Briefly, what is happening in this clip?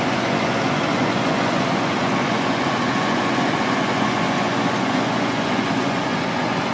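Al Ghazi tractor's diesel engine running steadily, driving a tractor-attachment wheat thresher as wheat sheaves are fed in, the thresher adding a dense steady rushing noise over the engine.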